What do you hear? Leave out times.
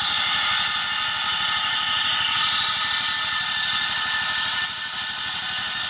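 A knife's steel blade ground against a grinding wheel that is belt-driven from the rear wheel of a running Road Prince RP70 motorcycle: a steady hissing, ringing grind over the rapid, even beat of the small single-cylinder engine.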